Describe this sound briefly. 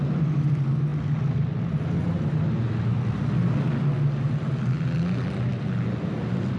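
Engines of several compact demolition derby cars running and revving together, a loud steady drone.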